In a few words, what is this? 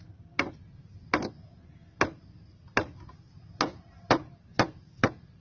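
plastic bottle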